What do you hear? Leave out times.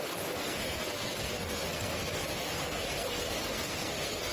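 Rain falling steadily in a thunderstorm, an even rushing hiss that holds the same level throughout.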